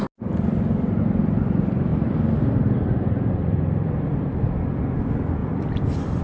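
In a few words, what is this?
rumble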